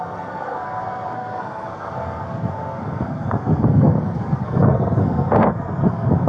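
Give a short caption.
Handling noise on a body-worn camera: wind and steady street noise on the microphone.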